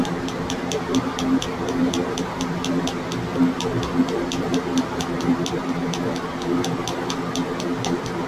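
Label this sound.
tapping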